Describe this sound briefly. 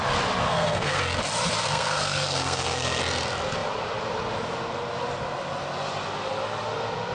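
Maserati GranTurismo MC GT4 race cars with 4.7-litre V8 engines passing at speed together with another GT race car.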